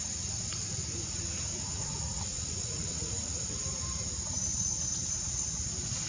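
Steady high-pitched insect chorus droning in the forest canopy, with a low rumble underneath.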